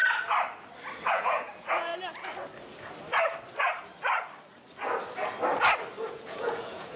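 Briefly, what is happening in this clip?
Dogs barking repeatedly in short runs of barks, with people talking around them.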